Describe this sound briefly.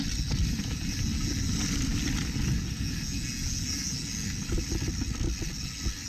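Mountain bike being ridden on a dirt trail.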